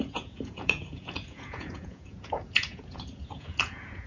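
A person chewing a mouthful of paratha and curry close to the microphone: irregular wet mouth clicks and chewing sounds, with a sharper click a little past halfway.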